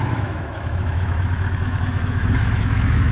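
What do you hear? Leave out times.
A 4WD ute driving on a sandy track: a steady engine drone with tyre and wind noise.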